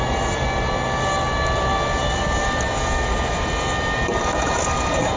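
Steady drone of an aircraft passing overhead, its tones sinking slowly in pitch. A few sharp knocks and scrapes of a spade working compost in a wheelbarrow come near the end.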